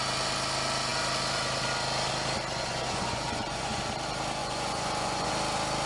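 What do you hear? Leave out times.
John Deere 314 lawn tractor's engine running steadily.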